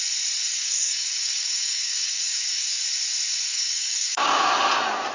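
Electric heat gun blowing hot air in a steady hiss while heating a PVC coupling to soften it. The hiss fades at the very end.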